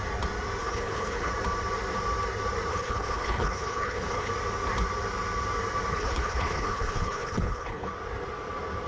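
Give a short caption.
Knocks and clatter of the steel bowl and stand mixer being handled.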